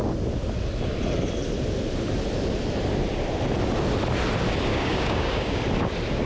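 Wind buffeting the microphone over ocean surf breaking and washing through the shallows, a steady loud rumble.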